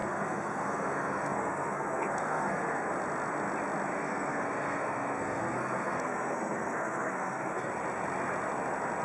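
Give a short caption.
Steady hum of distant road traffic, an even noise with no single vehicle standing out.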